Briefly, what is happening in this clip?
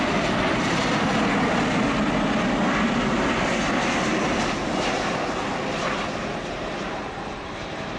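Boeing 737 jet engines running loud on landing approach.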